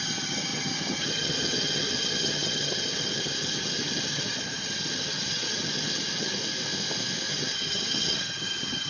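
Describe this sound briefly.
Electric drill running steadily with a wire brush in its chuck, the spinning wire scrubbing rust off a steel hook wrench. A steady motor whine over a continuous scratchy hiss.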